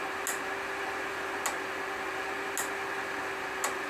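Sharp ticks about once a second over a steady electrical hum and hiss.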